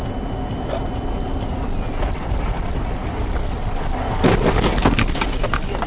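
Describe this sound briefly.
Steady vehicle road and engine rumble.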